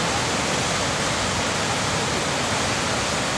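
Brown, sediment-laden river in flood, churning water rushing steadily over a drop in the channel and carrying material along.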